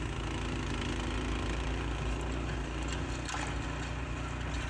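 Walk-behind gas snowblower running steadily under load as it throws snow, with a single sharp click about three and a half seconds in.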